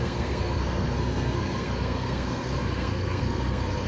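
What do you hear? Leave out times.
Cabin sound of a LiAZ 5292.67 city bus with its YaMZ-53624 natural-gas engine idling steadily.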